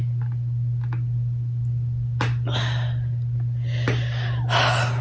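Fingernails picking and scraping at a warning sticker on the plastic shell of a Shutt Vengeance A11 football helmet: a couple of sharp clicks and a few short scratchy rustles, over a steady low hum.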